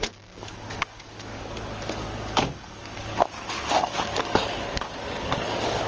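Scattered clicks and knocks over a steady low hum: the hood release of a 2003 Nissan Maxima being pulled, then footsteps across slushy pavement.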